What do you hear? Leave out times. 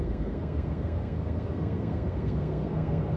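Diesel engine of a Mercedes-Benz O405NÜ city bus running at idle, a steady low rumble with a slight swell in level late on.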